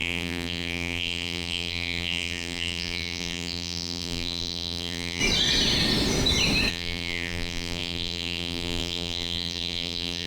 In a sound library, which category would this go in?
Soundscapes > Nature